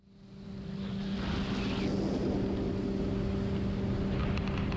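Motorboat engine running steadily under way, a constant drone, over the rush of water and wind on the microphone. It fades in over about the first second.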